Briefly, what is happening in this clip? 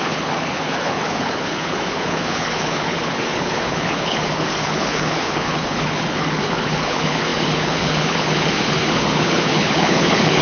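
Diesel locomotive hauling a container freight train as it approaches.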